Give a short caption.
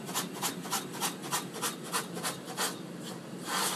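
Steady low hum of projection-booth machinery.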